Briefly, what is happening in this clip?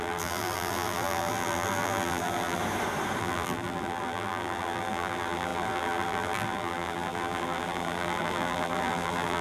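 A KiHa 40 diesel railcar's engine idles at the platform.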